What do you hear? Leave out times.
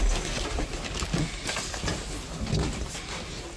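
Footfalls and scattered knocks from someone walking through a railway carriage, over a low rumble.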